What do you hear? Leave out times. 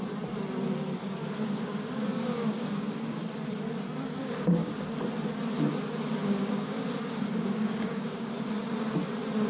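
Honey bees buzzing at a busy hive entrance: a steady hum of many wingbeats, swelling briefly louder several times as single bees pass close to the microphone.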